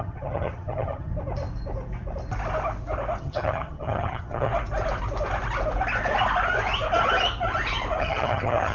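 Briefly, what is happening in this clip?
Guinea pigs vocalising, a long run of rapid soft pulsed chatter.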